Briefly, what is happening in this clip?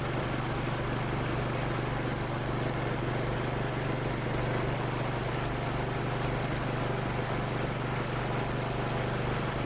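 Small engine running steadily just after starting, an even, unchanging drone. The demonstrator says it is running on a water fuel mixture with 5 ml of gasoline added, with its petrol supply shut off.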